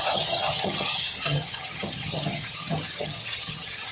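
Sliced onions with ginger-garlic paste frying in hot oil in a kadai, sizzling as they are stirred, with repeated scraping strokes against the pan. The sizzle is loudest at first and dies down within about two seconds.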